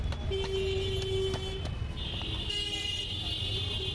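Road traffic rumbling with vehicle horns: one steady low horn note sounds for about a second, then a higher, shriller horn holds from about two seconds in to the end. Scattered sharp clicks run through it.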